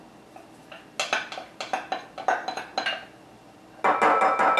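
A spatula scraping and knocking against a glass bowl as thick cream soup is scraped out into another glass bowl. Several separate knocks come first, then a quick run of clinks near the end that leaves the glass ringing briefly.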